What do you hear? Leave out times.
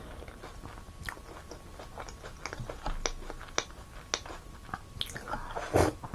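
Close-miked biting, crunching and chewing of crisp snacks soaked in strawberry milk: many small crisp crunches, with a few deeper thuds now and then.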